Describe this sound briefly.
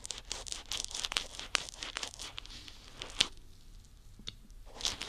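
A spatula stirring and scooping a thick, sticky paste in a bowl held right at a binaural microphone.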